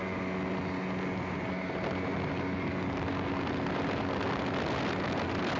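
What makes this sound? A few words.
boat engine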